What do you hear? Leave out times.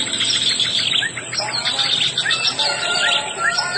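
Small birds chirping.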